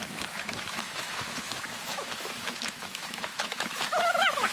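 Footsteps crunching along a rough stony path, irregular and quick, over a steady rushing background noise. A brief vocal sound comes near the end.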